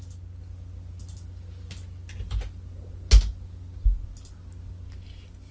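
Scattered clicks of a computer mouse and keyboard, a handful over several seconds, the loudest about three and a half seconds in, over a steady low hum.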